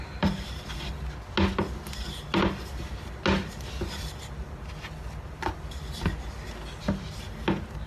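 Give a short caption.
A wooden rolling pin rolls out dough on a plastic cutting board, knocking and clacking against the board.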